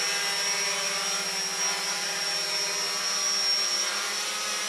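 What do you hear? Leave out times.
Homebuilt quadcopter's four electric motors and propellers buzzing steadily in flight, the pitch wavering now and then.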